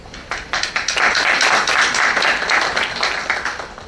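Audience applauding: many hands clapping that swell up about half a second in and die away near the end.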